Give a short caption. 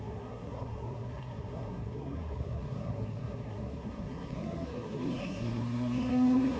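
Street ambience of indistinct voices over a steady low rumble.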